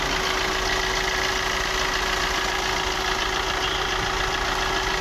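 Maruti Swift Dzire VDI's 1248 cc four-cylinder diesel engine idling steadily.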